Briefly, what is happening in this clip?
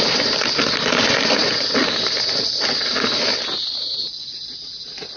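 Large palm leaves rustling and crackling as they are handled and pressed into a pile, over a steady high insect chirring.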